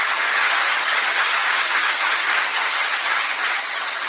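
Audience applauding, steady and easing off a little near the end.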